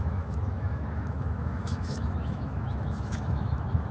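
Steady low outdoor background rumble, with a few faint light clicks as a plastic card is worked under the edge of a tablet screen protector.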